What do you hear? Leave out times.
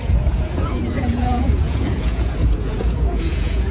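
Wind buffeting the microphone, a steady low rumble, with faint voices of people talking in the background.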